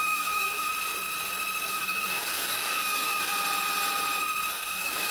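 Vevor 8x14 mini lathe running, its brushed DC motor giving a steady high-pitched howl. A fainter second whine joins for about a second and a half midway.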